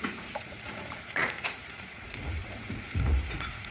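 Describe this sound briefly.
Chicken, onions and chopped green pepper frying in butter and oil in a pot, with a steady sizzle as they are stirred with a silicone spatula; a few sharp knocks stand out, two of them loudest.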